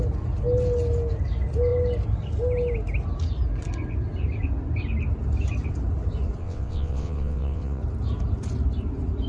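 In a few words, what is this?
dove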